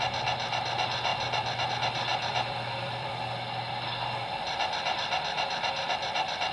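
Sound system of an MTH RailKing O-gauge 0-6-0 steam switcher model standing still, playing recorded standing sounds of a steam locomotive through the model's small speaker: a steady hiss with a fast, even pulsing that drops out for about two seconds midway, over a low hum that stops partway through.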